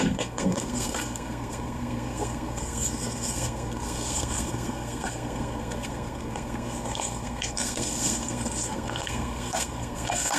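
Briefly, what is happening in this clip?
Fingernails tapping and clicking on the hard plastic blister pack of a toy cupcake makeup palette, in several short bursts of quick clicks with pauses between.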